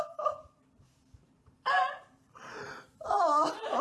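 A young man laughing in short breathy bursts, a pause of about a second, then a longer wavering laugh near the end.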